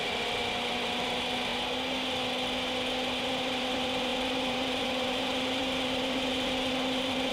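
Ninja Auto-iQ BL642 blender running steadily and very loudly on its blend programme, its single-serve cup blending fruit, oats and milk; the motor's hum steps slightly higher about one and a half seconds in and then holds.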